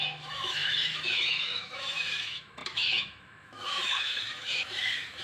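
Flat metal spatula scraping and rubbing across the bottom of a metal kadhai in repeated strokes, with a short pause a little after halfway, as milk is stirred slowly into flour roasted in ghee for a white sauce.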